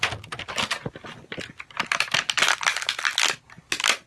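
Handling noise: crinkling, rustling and crackling of something being handled close to the microphone, with a few sharp clicks, busiest in the middle.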